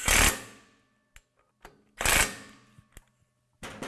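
Cordless power tool buzzing bolts down through a PTO into the back of a crankshaft. It runs in two short bursts, one at the start and one a little past two seconds in, with faint clicks of handling between them. The bolts are being snugged in a criss-cross pattern, not yet torqued.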